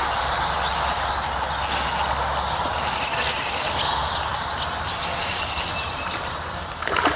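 Light spinning reel whirring in about five short bursts with a high metallic whine as line is reeled in on a hooked shad, followed by a few sharp clicks near the end.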